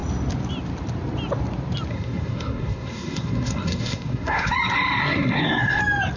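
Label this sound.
chicken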